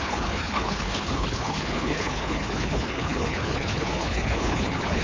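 Pool waterfall spillway pouring a sheet of water into a swimming pool: a steady rush of falling, splashing water.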